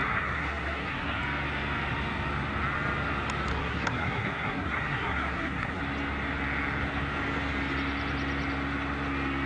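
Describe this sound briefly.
New Holland T6050 tractor's diesel engine running steadily under load while pulling a four-furrow Kverneland plough.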